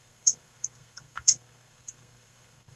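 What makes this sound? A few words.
computer clicks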